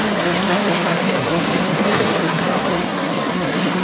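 Several quarter midget race cars' small engines running together at a steady pitch as the pack laps a short oval.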